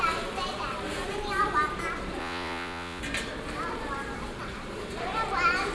斗六火車站, Douliu City - walking in the Station
walking in the Station